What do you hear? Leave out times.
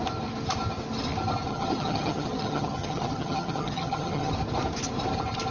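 Steady mechanical hum and rumble of a vehicle test rig under the car's wheels.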